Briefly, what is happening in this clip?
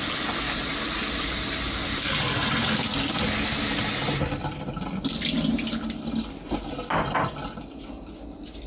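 Kitchen faucet running into a bowl of raw shrimp in a stainless steel sink as they are rinsed.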